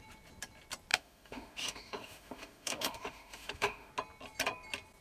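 Black steel chimney pipe sections and couplings clinking and tapping as they are handled and fitted together: a scatter of sharp clicks and light knocks, some with a short metallic ring, the sharpest about a second in.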